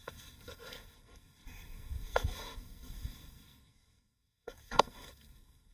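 Knife cutting cooked steak on a cutting board: soft scraping and tapping, with two sharp knocks about two and a half and five seconds in.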